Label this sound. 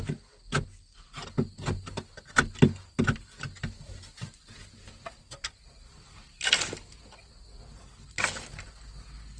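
digging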